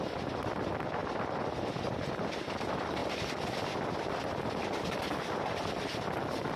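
Wind rushing over the microphone from an open coach window, mixed with the steady running noise and rattle of a passenger train coach travelling at speed.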